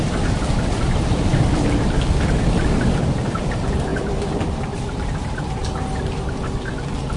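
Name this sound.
rain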